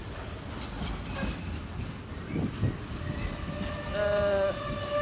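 Freight train of bogie hopper wagons rolling past close by: a steady rumble with wheels knocking over rail joints. About three and a half seconds in, a short ringing tone rises above the rumble.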